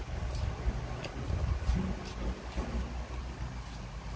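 Steady low rumble of an electric fan running, with a handful of short clicks and scrapes as a metal spoon scoops the flesh out of a mango half.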